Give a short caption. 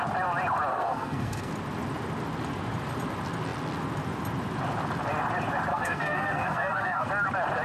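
Police car sirens yelping in several separate bursts over steady vehicle rumble.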